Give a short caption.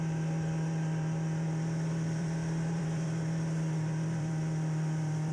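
Snowmobile engine running steadily at trail speed, heard from the sled itself.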